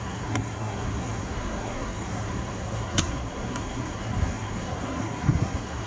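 Steady fan-like whirring hum with a few faint clicks and taps as parts are handled in an engine bay.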